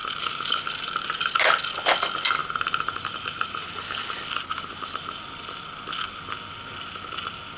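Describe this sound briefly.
Dental saliva ejector sucking and gurgling in the patient's mouth, a steady hiss.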